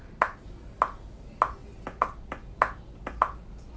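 Software metronome click in Logic Pro X ticking at a steady tempo, about one click every 0.6 seconds (roughly 100 beats a minute). There are a couple of fainter clicks between beats near the end.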